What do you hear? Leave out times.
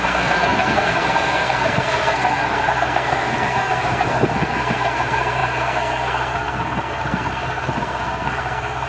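Massey Ferguson tractor's diesel engine running steadily under load while its rotary tiller churns through dry soil, with scattered knocks from clods.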